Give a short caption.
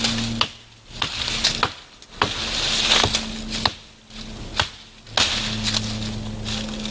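Rotten wood being broken and torn off a dead branch to get at the sound core.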